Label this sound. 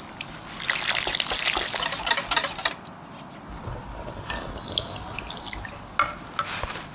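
pouring liquid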